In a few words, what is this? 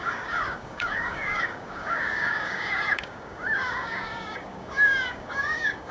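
gunshot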